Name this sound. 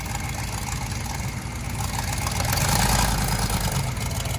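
truck engine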